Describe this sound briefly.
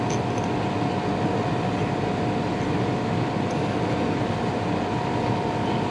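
Steady room hum of a running fan: two constant tones over a soft even hiss, with a faint click or two.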